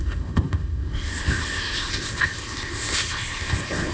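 Kitchen tap running, water streaming onto a potted orchid's roots and splashing into a stainless steel sink; the steady rush fills out about a second in. A single short knock about halfway through.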